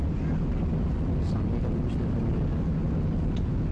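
Airbus A380 heard from inside the passenger cabin: a loud, steady low rumble of engines and airflow, with a few faint clicks.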